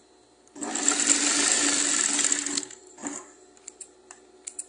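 Yamata straight-stitch sewing machine running for about two seconds as it stitches a seam in viscose fabric, then a brief second burst of stitching, followed by a few light clicks of handling.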